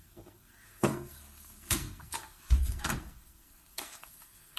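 A series of irregular knocks and bumps, about half a dozen over the few seconds, with a heavy low thud about halfway through.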